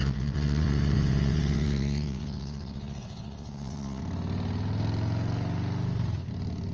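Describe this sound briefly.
2017 Harley-Davidson Street Glide's Milwaukee-Eight V-twin running through aftermarket slip-on mufflers.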